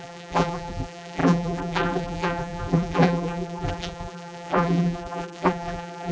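Footsteps and scattered knocks on a hard barn floor, uneven and irregular, roughly one or two a second, with a sharper knock about four and a half seconds in.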